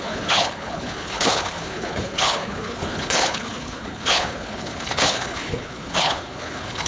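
Hot Wheels Sizzlers car running laps of a banked Fat Track oval, its small electric motor and wheels whirring past about once a second, eight brief passes in all.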